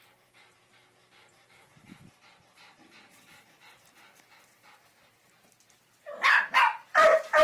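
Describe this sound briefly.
A dog barking in short runs of sharp barks.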